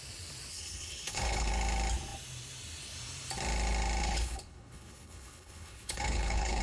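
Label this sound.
air compressor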